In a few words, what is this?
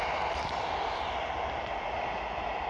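train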